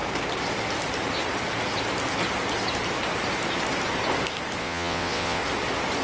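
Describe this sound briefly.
Steady rain falling, a dense patter of many individual drops striking close by.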